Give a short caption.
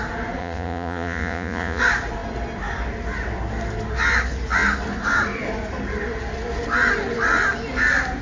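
Crows cawing: about ten short caws, singly and in quick runs of two to five, over a steady low hum.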